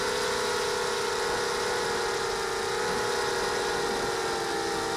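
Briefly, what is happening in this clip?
Blackout Mini H mini quadcopter's Cobra brushless motors spinning Gemfan 5030 propellers, a steady multi-toned whine heard from the onboard camera.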